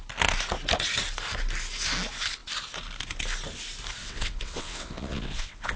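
Pages of a large photobook being turned and handled: paper rustling in several swishes as a page is flipped over.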